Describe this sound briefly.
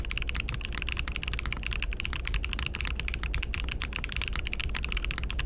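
Rapid, steady typing on a MonsGeek M3 TKL mechanical keyboard with Akko V3 Cream Yellow Pro linear switches, a polycarbonate plate and case foams: a dense, even stream of keystrokes on the clackier side.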